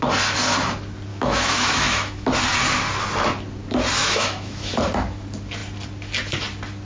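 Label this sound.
rubbing plastic film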